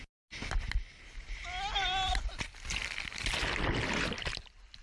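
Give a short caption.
Jet ski running fast over choppy sea, with spray splashing against the hull and wind buffeting the microphone.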